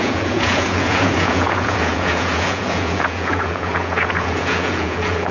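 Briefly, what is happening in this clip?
Railway coach in motion heard from its open-sided passenger compartment.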